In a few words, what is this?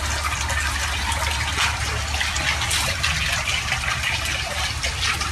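fountain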